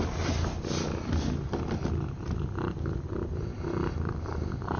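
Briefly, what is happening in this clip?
Tortoiseshell mother cat purring steadily and close by while giving birth, with soft rustles over the purr.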